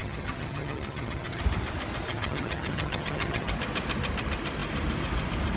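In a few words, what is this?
crossing signal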